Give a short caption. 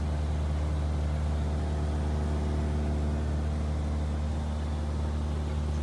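Light aircraft's piston engine and propeller running steadily in cruise, a constant low drone heard inside the cockpit.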